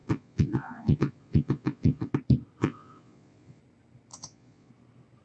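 A quick run of sharp clicks and taps, about three or four a second, that stops about two and a half seconds in, followed by two fainter clicks about four seconds in.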